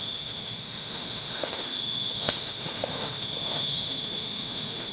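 A steady chorus of night insects: a continuous high-pitched trilling, with a couple of faint clicks about two seconds in.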